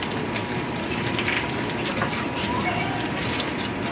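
Classroom background noise: a steady room hum with faint, distant children's voices.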